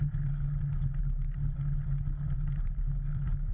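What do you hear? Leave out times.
Mountain bike riding on a dirt trail, heard from a camera mounted on the bike: a loud, steady rumble of tyres and wind on the microphone, with scattered clicks and rattles from gravel and the bike.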